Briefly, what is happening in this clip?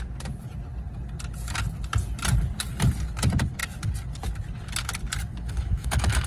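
Plastic trim tool prying at the clips of a BMW F30 AC/radio control panel: a busy run of small plastic clicks, taps and scrapes as the tabs are worked loose.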